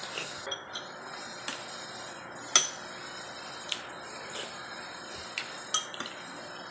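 Metal spoon clinking against a stemmed drinking glass as gelatin salad is scooped out: about ten light clinks spread out, the loudest near the middle.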